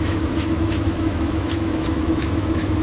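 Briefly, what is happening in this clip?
Kitchen range hood fan running steadily.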